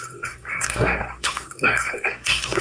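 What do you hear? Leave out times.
Close-up eating of a fried chicken wing: chewing and biting, with many short wet clicks and smacks throughout.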